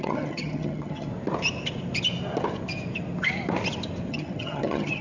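Tennis rally on a hard court: a racket strikes the ball four times, about a second apart, the loudest strike about two-thirds of the way in.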